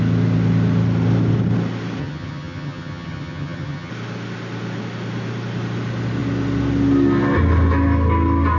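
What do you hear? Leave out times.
Car engine and road noise heard from inside the cabin while driving.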